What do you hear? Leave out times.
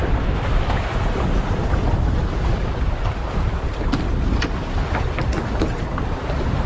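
Wind rumbling on the microphone over choppy sea washing against the side of a small fishing boat.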